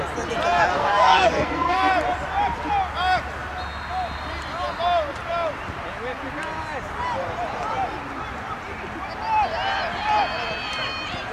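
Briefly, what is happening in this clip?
Overlapping distant shouts and calls from youth lacrosse players and spectators across an outdoor field, with no one voice standing out.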